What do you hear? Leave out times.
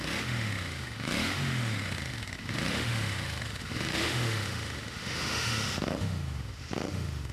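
Royal Enfield Interceptor 650's 648 cc parallel-twin engine being revved in quick throttle blips, the exhaust note rising and falling over and over in close succession.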